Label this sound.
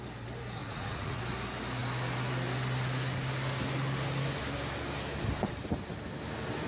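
vehicle interior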